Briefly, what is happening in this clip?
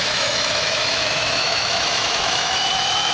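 Jet engine running loud and steady. Several whines climb slowly and evenly in pitch as the engine spools up.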